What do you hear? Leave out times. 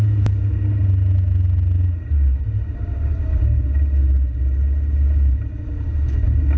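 A side-by-side UTV's engine heard from inside the cab, running as a loud low drone.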